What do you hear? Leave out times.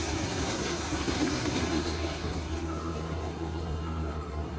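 Sugarcane harvester's diesel engine running steadily while it loads chopped cane into a cane wagon.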